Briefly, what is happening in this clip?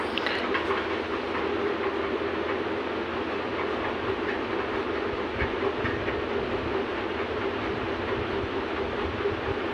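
A steady background hum and hiss with faint, scattered ticks.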